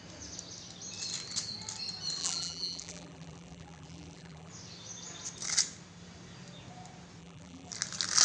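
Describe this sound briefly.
A butter-paper sheet crinkling and rustling as a knife scores soft cashew dough into diamond pieces on it, in scattered bursts.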